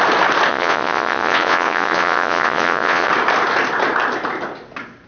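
Audience applauding, a dense clatter of many hands that dies away about five seconds in.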